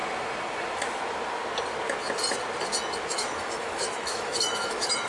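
Light metallic clicks and clinks as the old lawn tractor transmission and its drive parts are worked by hand, with one sharper click about a second in. The clinks come in a scattered run over the second half.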